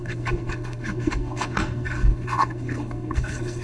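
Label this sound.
card box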